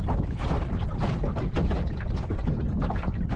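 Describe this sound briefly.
Wind buffeting the microphone over a steady low rumble, with small waves slapping irregularly against a small boat's hull.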